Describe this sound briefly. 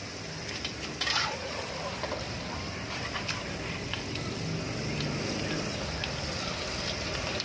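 French fries in hot oil and being lifted out: a steady sizzle with several sharp clinks and knocks of a metal utensil against the pan.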